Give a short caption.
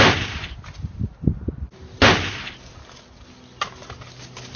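Four sharp gunshots with short echoing tails.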